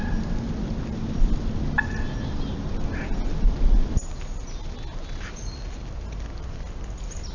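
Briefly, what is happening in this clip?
Wild turkeys calling with short, scattered notes.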